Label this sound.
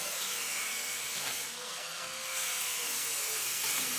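sizzling food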